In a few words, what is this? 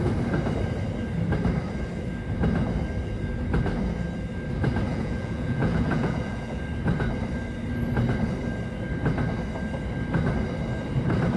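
freight train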